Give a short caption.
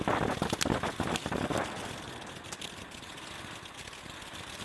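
Hog Wild Fireworks 'Hip Hop' firework fountain burning.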